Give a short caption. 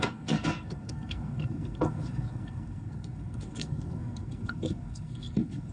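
Scattered clicks and metallic taps from a long wrench on the serpentine-belt tensioner and the belt being worked onto the pulleys by hand.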